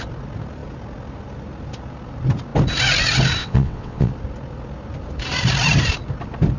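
Cordless drill driving self-drilling screws into the sheet-metal duct to fix a round damper collar: two short runs of the drill, about three seconds in and again near six seconds, with a few knocks between them.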